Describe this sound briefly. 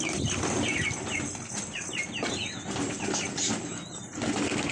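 Pigeons flapping their wings and scuffling as they feed on scattered grain, with short high bird chirps now and then.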